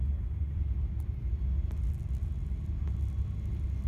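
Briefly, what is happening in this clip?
Steady low rumble of an airliner cabin as the jet rolls along the ground after landing: engine and rolling noise.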